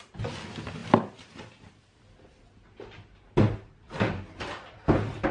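Cardboard box and packaging paper rustling and scraping as a deep fat fryer is unpacked, with a few sharp knocks of the box and the plastic fryer body against the worktop.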